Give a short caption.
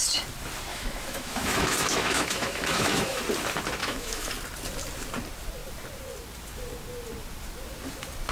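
Hands scooping and pressing coarse, wood-chippy potting compost around a dahlia tuber in a plastic crate: soft rustling and scraping in two main bursts, with a single sharp click in between.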